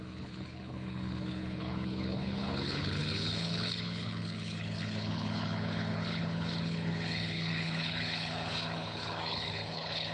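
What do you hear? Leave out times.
Single-engine propeller light aircraft's piston engine droning as it flies low past.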